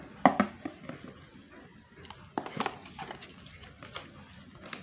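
Light knocks and clicks of a smartphone being handled: a sharp pair of knocks about half a second in, another cluster near three seconds, and a few lighter ticks.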